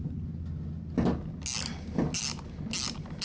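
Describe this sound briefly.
Hand ratchet wrench clicking in quick runs among clanks of metal parts as bolts are worked loose on a lawn mower transaxle case during teardown.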